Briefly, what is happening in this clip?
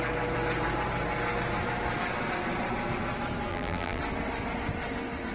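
Helicopter flying overhead and away.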